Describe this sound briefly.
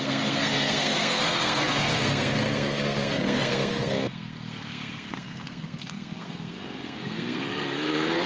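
Dirt bike engine revving up and down again and again as it rides round a gravel track, its pitch rising and falling with each burst of throttle.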